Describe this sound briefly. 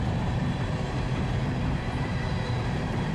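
Empty coal gondolas of a freight train rolling past, their steel wheels making a steady rolling noise on the rails. A few faint, steady high-pitched tones sit over the rolling noise.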